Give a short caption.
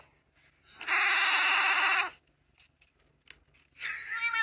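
Cats meowing.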